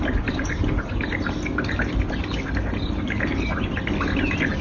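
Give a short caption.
Tabletop decorative water fountain running: water trickling and dripping steadily over its miniature waterfall, with the low steady hum of its small pump underneath.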